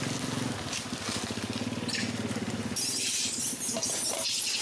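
Macaques scrabbling and rustling over dry leaves and rocks, with scattered sharp clicks, growing louder about three seconds in. A low steady hum runs underneath in the first half.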